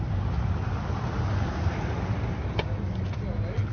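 Car engine running with a low, steady rumble, and the rush of a car going past about one to two seconds in.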